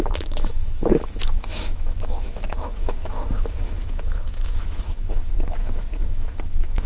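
A person chewing and biting into a stove-baked flatbread, with irregular crunches, over a steady low rumble.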